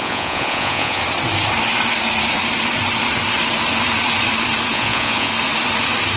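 Mains water under pressure rushing and spraying from an open fitting on a service pipe: a steady hiss.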